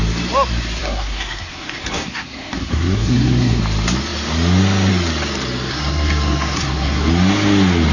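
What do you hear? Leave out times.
Suzuki Jimny's engine revving up and down in repeated surges as it climbs a steep, loose dirt slope.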